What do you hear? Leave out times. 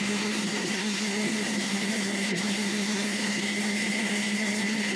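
Corded electric drill running steadily with a step bit, boring a hole through clear acrylic sheet.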